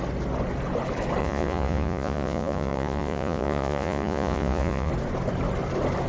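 An engine running steadily with a low, even hum, over a wash of rushing water.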